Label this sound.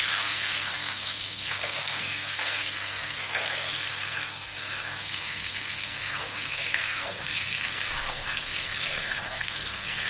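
water tap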